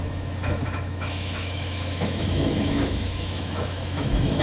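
A long, hard draw on a Kumiho A9 rebuildable dripping atomizer fired on a mechanical mod: a steady airy hiss from about a second in. It ends with a short, louder breath near the end as the vapour is pulled into the lungs.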